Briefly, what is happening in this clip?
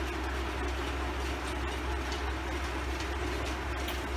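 Antonio Carraro TRX 9900 tractor engine running steadily under load while its rear rotavator churns the soil. A few sharp clicks stand out now and then over the steady low hum.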